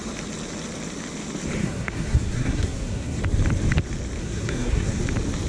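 Wind buffeting the microphone, with a steady hiss of splashing water from a pond's spray fountain underneath. Scattered light ticks come in about two seconds in.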